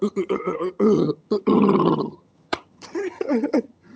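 A man imitating weird noises with his voice: a string of short, rough, throaty vocal sounds, the longest in the middle, with a sharp click about three-quarters of the way through.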